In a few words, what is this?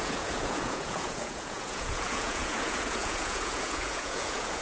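ocean waves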